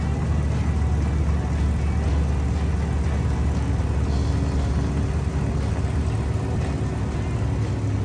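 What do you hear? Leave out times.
Single-engine propeller airplane's piston engine and propeller heard from inside the cockpit with wind noise, running steadily at reduced power on final approach.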